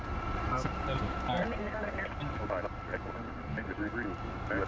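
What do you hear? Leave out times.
Indistinct talk over the steady hum of a jet cockpit on the ground, with a thin high whine held throughout.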